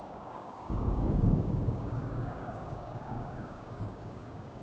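Steady rain with a clap of thunder that breaks in suddenly about a second in, its deep rumble loudest at first and then rolling away over the next few seconds.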